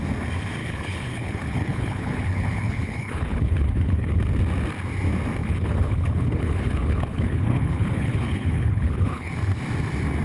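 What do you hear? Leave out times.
Freefall wind rushing over a skydiver's camera microphone.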